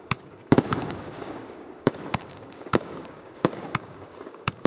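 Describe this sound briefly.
Rubro 'Zero Tolerance' 152-shot firework cake firing.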